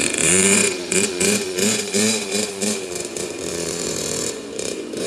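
Small dirt bike's engine revving up and down in a run of quick throttle blips, then running lower and steadier with a couple more dips near the end.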